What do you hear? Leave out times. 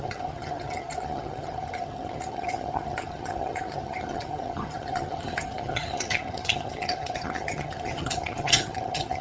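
A chihuahua licking and chewing a grain of cooked rice from a fingertip.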